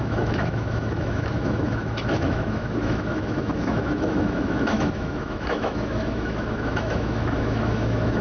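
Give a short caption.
Diesel railcar running along the track, heard from the driver's cab: a steady engine drone with irregular clicks of the wheels over rail joints.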